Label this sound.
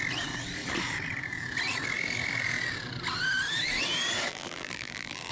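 electric motor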